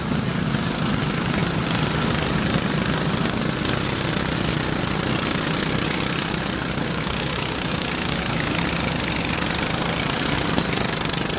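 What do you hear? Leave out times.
Engines of several riding lawn mowers running at once, revving as the mowers push against each other.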